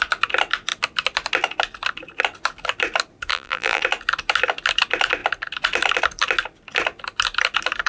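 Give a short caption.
Typing on a Monstargear Ninja 71 mechanical keyboard in a clear acrylic case, fitted with lubed NovelKeys Cream linear switches with TX switch films and lubed Cherry stabilizers. Runs of rapid keystrokes are broken by short pauses.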